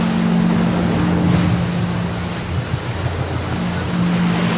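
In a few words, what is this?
ocean surf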